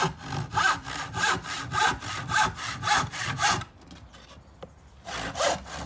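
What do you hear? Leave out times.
Handsaw rip-cutting a softwood board along the grain.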